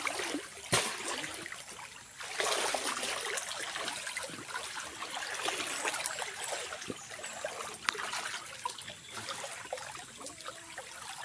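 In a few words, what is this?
water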